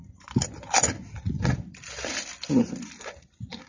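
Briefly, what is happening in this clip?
Crunchy potato snack pieces being snapped apart by hand and chewed close to the microphone: a string of irregular crackles and crunches.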